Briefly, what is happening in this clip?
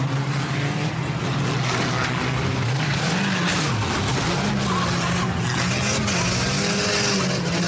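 Several banger-racing cars' engines running hard and revving up and down over one another.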